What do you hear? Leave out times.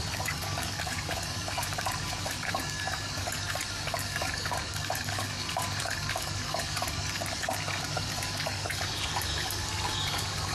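A mother dog and her puppies lapping milk from a plastic bowl: quick, irregular wet laps and slurps.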